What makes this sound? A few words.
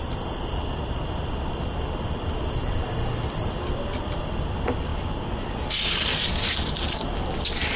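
bench grinder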